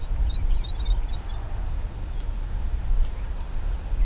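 Small birds chirping: a quick run of short high chirps in the first second and a half, then faint single chirps, over a steady low rumble.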